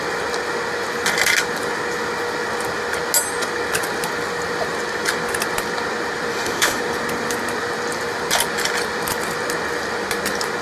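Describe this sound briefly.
Metal ladle, tongs and a wooden spoon clinking and knocking against a stainless steel stockpot and lid as seafood is lifted out of the broth.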